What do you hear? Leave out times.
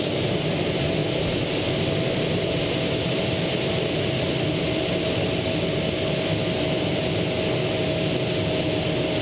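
Aero L-29 Delfín jet trainer in flight, heard from inside the cockpit: its single Motorlet M-701 turbojet and the airflow make a steady, loud roar.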